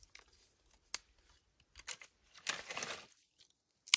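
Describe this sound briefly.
Dry sticks and twigs cracking and clattering as they are handled and snapped, with dry leaf litter crunching and rustling between them.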